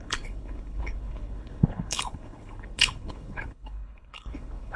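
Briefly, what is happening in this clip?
Close-miked chewing and crunching of a mouthful of toasted bread and filling, with irregular crisp crackles.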